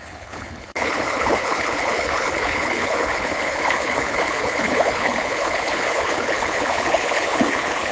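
Shallow stream running over stones and pebbles: a steady babbling rush that starts abruptly about half a second in.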